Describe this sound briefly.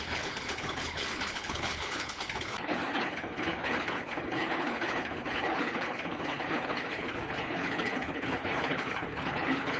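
Steady mechanical clatter and rattling of metal workshop machinery, a dense run of fast clicks with no pause.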